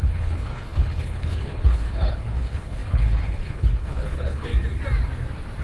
中山公園, 羅東鎮集祥里 - Walking through the park
Walking through the park, Traffic Sound